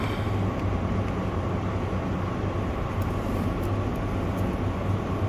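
A steady low motor drone with a faint high tone running evenly through it.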